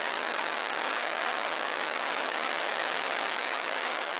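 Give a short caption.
Steady wash of ocean surf on a rocky shore, an even rushing noise with no breaks.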